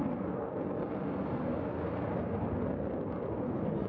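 Steady, loud rumble of the jet engines of a twin-engine Sukhoi Su-27-family (Flanker) fighter manoeuvring overhead.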